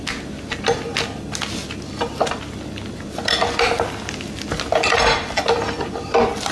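Cast-metal tortilla press being closed over masa in plastic sheets, pressed and opened, its lid and handle knocking metal on metal with plastic rustling. Several light clicks and clanks, the loudest a little past the middle.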